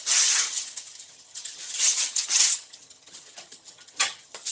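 Gift wrap and curled ribbon rustling and crinkling in two loud bursts, with a sharp knock about four seconds in.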